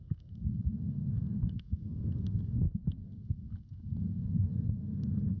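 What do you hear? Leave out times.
Underwater sound picked up by a submerged camera.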